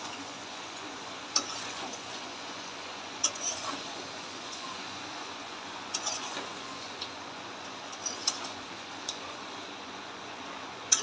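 A metal spatula stirring chunks of goat head meat in a steel kadai. It scrapes along the pan and strikes its side in sharp clinks every couple of seconds, over a steady low hiss.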